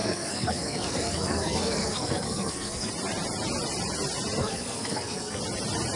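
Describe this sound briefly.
Rotary yogurt cup filling and sealing machine running: a steady, loud hiss of air and machine noise.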